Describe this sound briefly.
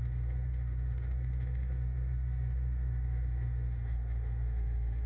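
CF Moto ZFORCE 800EX side-by-side driving over a rough dirt trail, heard from inside the cab.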